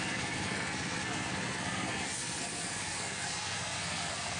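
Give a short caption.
Dongfeng-type single-cylinder diesel engine ("dompeng") running steadily under load, driving a homemade circular saw table that is ripping through a large timber beam.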